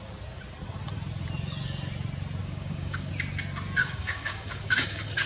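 Baby macaque giving a run of short, sharp high squeaks starting about halfway in, loudest near the end, over a low steady hum.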